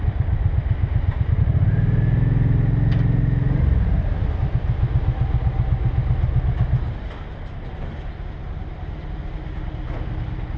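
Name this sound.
motorcycle engine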